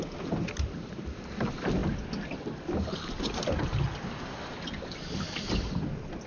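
Water lapping and knocking irregularly against the hull of a small boat at anchor, with wind on the microphone.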